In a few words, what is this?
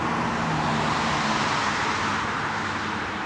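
car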